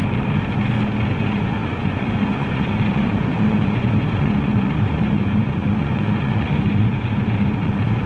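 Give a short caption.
Steady road and engine noise heard inside a moving car's cabin, a constant low drone with tyre rumble.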